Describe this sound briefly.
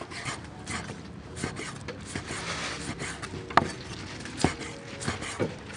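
Cleaver slicing honeycomb beef tripe on a wooden chopping board.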